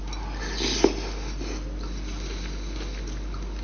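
Soft eating sounds: faint mouth clicks and small knocks, one a little louder about a second in, over a steady low hum.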